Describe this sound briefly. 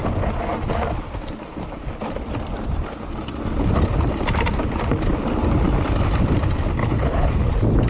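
Wind rushing over a bike-mounted action camera's microphone during a fast mountain-bike ride on dirt singletrack. Tyre noise on the dirt and rattles and knocks from the bike over bumps run underneath.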